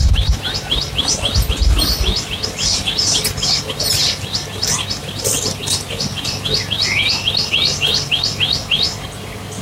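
A bird calling faintly in a fast, even series of short, high, falling chirps, about four a second, that stops near the end, with one lower sliding note partway through. A few low thumps sound near the start.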